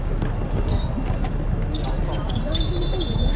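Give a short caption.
A basketball bouncing on an outdoor court during a game, heard as many short sharp knocks, with players' voices calling out across the court.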